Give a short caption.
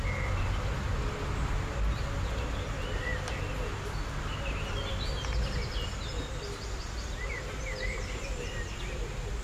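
Steady low background noise with a thin high whine, scattered short high chirps, and low wavering cooing calls now and then.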